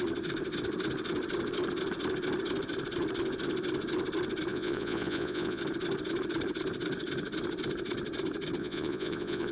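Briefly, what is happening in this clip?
Steady, loud running noise of a small live-steam garden-railway locomotive, heard from a camera riding on it as it travels along the track.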